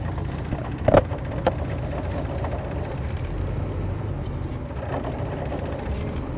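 A 2002 MCI D4000 coach's Detroit Diesel Series 60 engine running with a steady low rumble, heard from on board the bus, with two sharp knocks or rattles in the cabin about a second and a half and one and a half seconds in.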